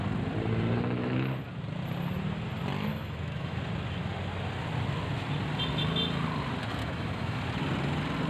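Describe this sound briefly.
Motorcycle riding in city traffic: steady engine and road noise.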